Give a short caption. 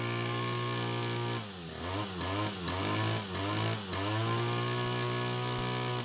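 Stihl backpack brush cutter's two-stroke engine, freshly tuned for more power, running at high revs.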